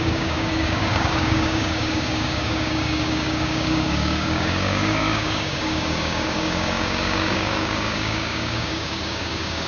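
Heavily loaded cargo truck's engine labouring as it climbs away up a steep winding road, its pitch rising a little about halfway through and the sound slowly fading as it moves off.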